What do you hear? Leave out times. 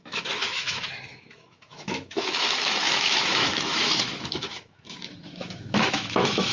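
Unboxing a stainless-steel rice cooker: cardboard box flaps and packing scraping and rustling, with sharp clicks.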